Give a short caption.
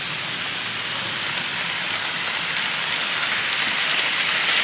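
Roco ICN model train running along model railway track.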